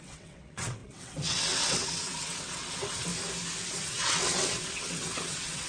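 Kitchen tap running, water spraying over canned chickpeas as they are rinsed in the sink. The water comes on about a second in after a brief knock, and swells for a moment past the middle.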